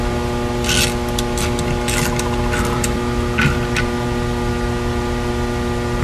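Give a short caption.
Steady electrical mains hum, with a few scattered light metallic clicks from a small hand socket driver tightening the ignition timing sensor's bolts.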